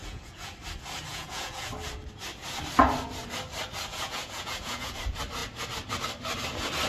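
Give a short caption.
Gloved hand scrubbing the soapy steel inside a new Old Country Wrangler offset smoker's firebox in fast, rhythmic strokes, scouring off the factory rust-preventive grease.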